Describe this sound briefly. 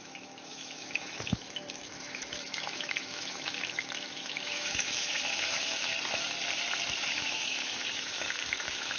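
Blanched chicken pieces shallow-frying in oil in a steel pan.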